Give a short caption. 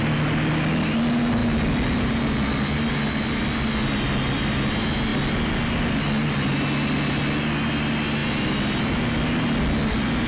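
Syma X5C quadcopter's brushed motors and propellers buzzing loudly, as picked up by its onboard camera. The pitch wavers up and down several times as the drone manoeuvres.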